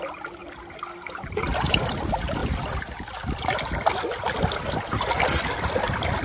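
Water lapping and splashing against the hull of a small boat at sea, getting louder about one and a half seconds in.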